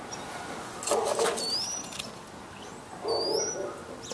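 Bird calls: two short calls about two seconds apart, each ending in a quick rising chirp, with one sharp click near the end.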